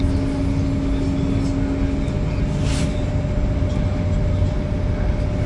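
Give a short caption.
Interior sound of a Frankfurt type R tram car running: a steady low rumble with a constant hum.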